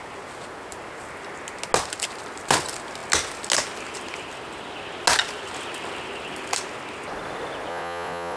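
Dry dead branches snapping as they are broken off a dead tree by hand: six sharp wooden cracks, irregularly spaced over about five seconds.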